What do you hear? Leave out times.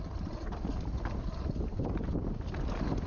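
Mountain bike riding down a rough bike-park trail: tyres on dirt and stones and the bike rattling with a dense run of small knocks, with wind on the microphone.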